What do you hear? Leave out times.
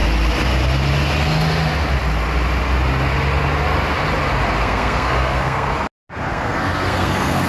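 Diesel city buses running close by, one standing at a stop and one on the street, with a steady low engine hum and traffic noise. The sound is in three clips separated by two abrupt cuts.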